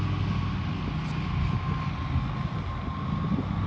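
Ferris zero-turn mower's engine running steadily as it mows, a low even hum with a faint steady whine above it.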